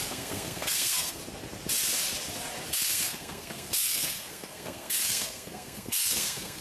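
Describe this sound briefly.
Narrow-gauge steam locomotive working under steam.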